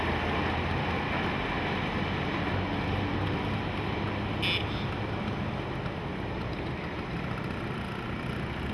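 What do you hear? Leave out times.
Delhi Metro train running along an elevated viaduct as a steady rumble and hiss that slowly grows fainter.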